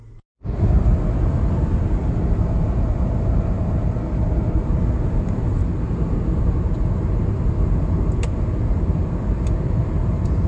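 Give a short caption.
Steady road noise inside a moving car on a highway: tyre and engine noise, heaviest in the low end.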